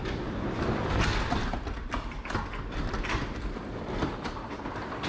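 Wooden sectional garage door being lifted open by hand on freshly wound torsion springs, its rollers rumbling and clicking along the steel tracks. The rumble eases off near the end as the door comes fully open.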